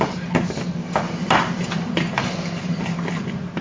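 A metal spoon stirring thick sour cream in a plastic bowl, with light, irregular clicks of the spoon against the bowl about every half second to a second.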